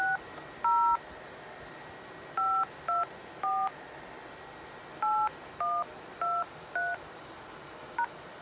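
Grandstream GXV3380 IP phone's speaker: the steady dial tone cuts off at the first keypress, then ten touch-tone (DTMF) keypad beeps dial a ten-digit number in groups of three, three and four, each a short two-tone beep. One faint brief beep follows near the end.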